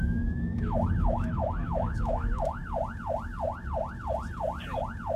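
Police car siren heard from inside the patrol car: a rising wail that switches about half a second in to a fast yelp of about three sweeps a second, over the car's engine and road noise.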